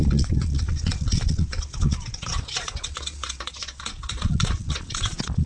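A flock of free-range chickens foraging on dry ground: many quick clicks and taps from pecking and scratching, over an uneven low rumble.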